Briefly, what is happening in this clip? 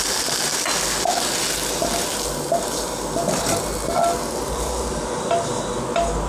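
Wooden spatula scraping cooked vegetables out of a steel kadai into a bowl.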